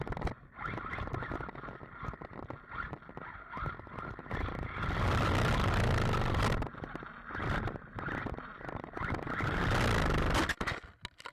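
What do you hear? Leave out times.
Arrma Talion brushless RC truggy being driven hard over rough ground, with a steady high motor whine and tyre noise. Several very loud bursts of jolting and rushing noise come as it speeds and bounces over bumps.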